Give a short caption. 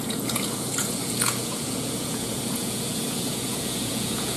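Shasta strawberry soda poured from a can over ice into a glass: faint running and dripping of liquid with a few small ticks.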